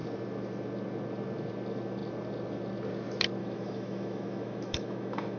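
Steady low electrical or fan hum from the recording setup, with a few sharp computer-mouse clicks: one about three seconds in, another about four and a half seconds in and a fainter one just after.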